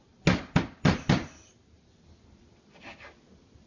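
Metal meat tenderizer mallet pounding boneless pork slices on a wooden cutting board: four quick, sharp blows in the first second and a half.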